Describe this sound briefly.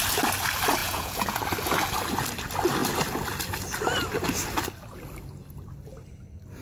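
A dog splashing as it wades and bounds through shallow water, a quick run of splashes and sloshing.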